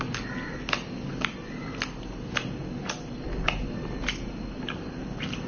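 Someone chewing a bite of fried chicken 65 close to the microphone, each chew giving a sharp wet mouth click at a steady pace of a little under two a second.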